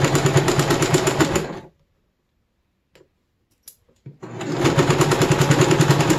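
Domestic electric sewing machine stitching forward in two runs, a fast steady rhythm of stitches. It stops about one and a half seconds in, a few light clicks come in the pause, and it starts again midway and runs on.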